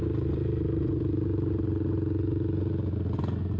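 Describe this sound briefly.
Yamaha Raptor 700 sport ATV's single-cylinder engine running under way on trails, the engine note shifting up and down with the throttle.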